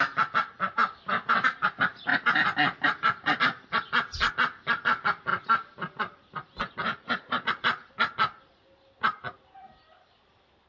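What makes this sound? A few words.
duck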